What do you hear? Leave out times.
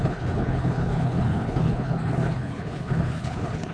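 Steady low engine and road rumble heard from inside a moving car's cabin.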